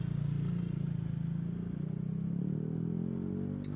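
A motor vehicle engine running close by, steady at first, its pitch rising slightly about halfway through.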